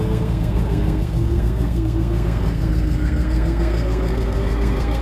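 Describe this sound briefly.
American muscle car engine at high revs during burnouts, rear tyres spinning. The revs are held high.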